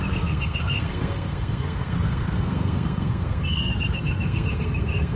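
Several motorcycle engines idle and creep forward in dense traffic, a steady low rumble. Over it a shrill trilling whistle is blown twice: once at the start for about a second and a half, and again from about three and a half seconds in.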